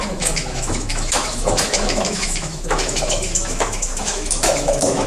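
Busy-room background noise: indistinct voices, scattered sharp clicks and a low steady hum.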